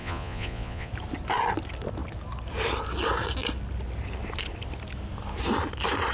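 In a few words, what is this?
noodle slurping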